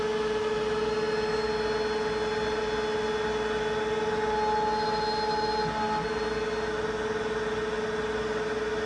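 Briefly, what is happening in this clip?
Homemade MDF CNC router milling pockets into a sheet: the spindle runs steadily while the stepper motors driving the belt axes whine at set pitches that switch on and off as the axes move.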